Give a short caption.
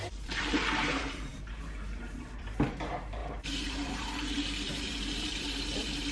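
Kitchen tap running steadily into the sink while hands are rinsed under the stream.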